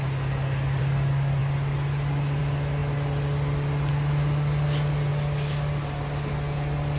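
Steady low mechanical hum with no change in pitch or level.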